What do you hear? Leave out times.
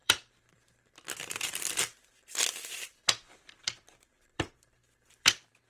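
Tarot cards being shuffled by hand close to the microphone.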